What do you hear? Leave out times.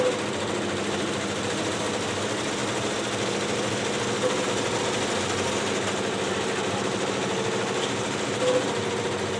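Several multi-needle commercial embroidery machines stitching together: a steady mechanical clatter and hum.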